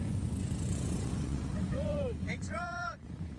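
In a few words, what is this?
motorcycle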